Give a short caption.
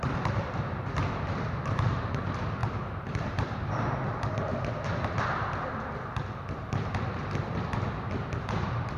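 Several basketballs dribbled at once on a gym floor, with many irregular, overlapping bounces in a large gymnasium.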